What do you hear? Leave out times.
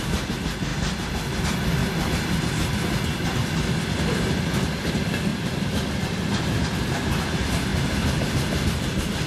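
Railway tank wagons of a freight train rolling past, their wheels clattering steadily over the rail joints in a continuous clickety-clack.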